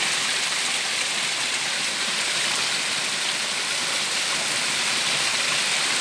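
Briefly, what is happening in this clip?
Small waterfall pouring and splashing down a layered rock face: a steady, loud rush of falling water.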